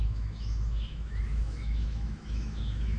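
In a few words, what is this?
birds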